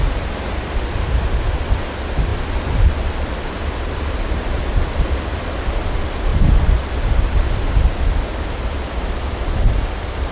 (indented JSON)
{
  "title": "M.Lampis - Boat trip: from Civitavecchia to Cagliari 13 hour trip",
  "latitude": "39.88",
  "longitude": "10.87",
  "timezone": "GMT+1"
}